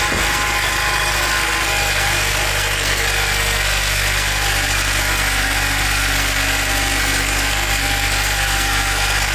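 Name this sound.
car engine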